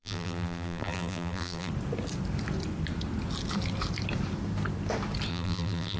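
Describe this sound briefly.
Close-miked chewing of a mouthful of rice and grilled fish, with wet mouth clicks and small crunches throughout.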